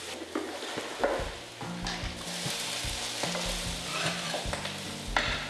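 Metal wok spatula scraping and knocking against a large iron wok as a cooked fish is lifted out, with several sharp clinks over the steady hiss of the hot, bubbling wok.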